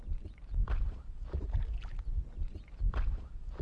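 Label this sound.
water splashing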